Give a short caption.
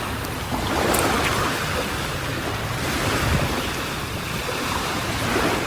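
Small Gulf waves washing gently on the shore.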